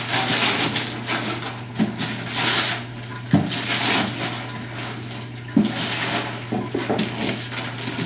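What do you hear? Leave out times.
Christmas wrapping paper being torn and crumpled in loud, rustling bursts as a gift box is unwrapped.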